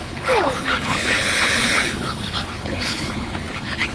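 A pug makes a short whine that falls in pitch about half a second in, then snuffles breathily for about a second.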